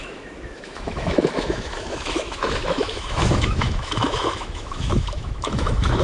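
Wind gusting on the microphone, heard as an uneven low rumble that builds from about a second in, over the steady rush of river water.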